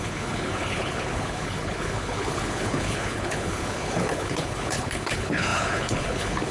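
Steady wind and water noise of a sailing yacht under way, with a few sharp clicks and knocks in the second half.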